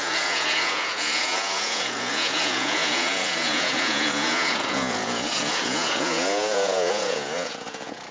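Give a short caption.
Off-road dirt bike engine revving hard, its pitch swinging up and down over and over as the throttle is worked.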